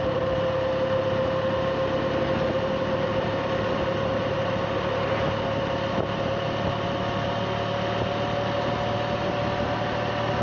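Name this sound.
motorbike engine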